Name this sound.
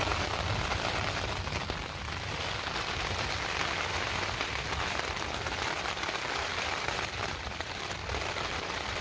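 thunderstorm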